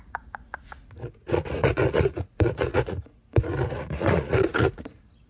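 Staged ASMR trigger sounds, not made by real objects: quick light tapping, about five taps a second with a short ringing pitch. About a second in, it gives way to two bursts of loud, rough scratching, each about a second long, which stop a little after four and a half seconds in.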